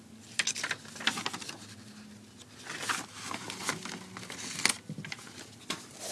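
Paper documents being handled and shuffled: scattered rustling and crinkling with a few sharp clicks, and a longer rustle near the end.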